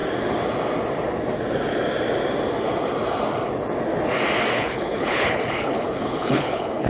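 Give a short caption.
Handheld gas torch burning with a steady rushing roar as its flame scorches the face of pine log slices, bringing out the grain. A few sharp clicks cut through it.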